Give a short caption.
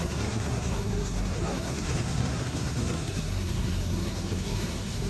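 Boat engine running steadily with a low drone.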